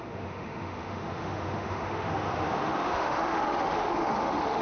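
A car driving past on the street. Its tyre and engine noise swells steadily to a peak about four seconds in.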